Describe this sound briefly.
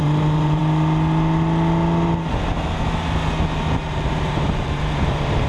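2003 Porsche 911 Carrera (996) flat-six exhaust through 'Gundo-hack' modified mufflers, on the move.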